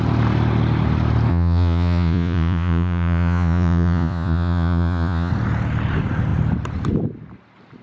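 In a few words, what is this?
aircraft engine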